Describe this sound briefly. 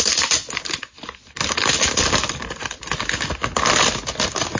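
Clear plastic shrink-wrap being torn open and pulled off a binder.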